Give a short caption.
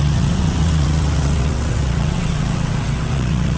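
Small engine of a DR Field & Brush Mower running steadily at working speed.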